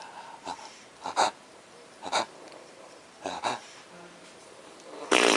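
A toddler's breathing through a tracheostomy tube: short, noisy puffs of air about once a second, then one much louder, longer rasping burst near the end.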